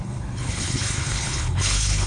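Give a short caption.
A car engine idling steadily, a low hum heard from inside the car's cabin.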